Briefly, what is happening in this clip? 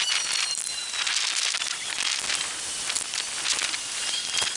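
Hand tools and battery cables being handled: scattered clicks, taps and rustles, with no steady sound under them.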